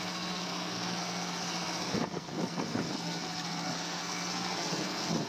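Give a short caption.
Diesel engine of a heavy-haul truck running as it pulls a heavily loaded trailer slowly.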